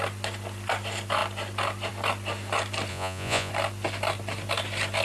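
Orange-handled scissors cutting through thin white card, a run of short snips about three a second.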